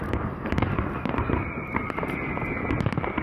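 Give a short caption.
Aerial firework shells bursting in a rapid, unbroken barrage of bangs and crackles.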